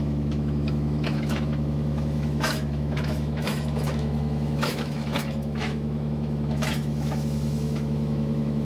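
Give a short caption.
Yanmar mini excavator's diesel engine running steadily while it digs.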